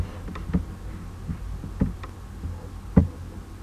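About five soft, irregularly spaced knocks over a low steady hum. The two loudest come in the second half.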